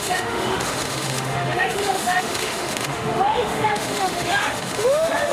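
Babble of many overlapping voices calling out at once, as photographers shout for a pose, with no single voice standing out.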